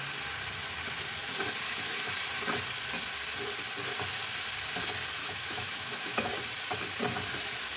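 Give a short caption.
Chicken pieces in a yogurt-based marinade sizzling steadily in a non-stick frying pan.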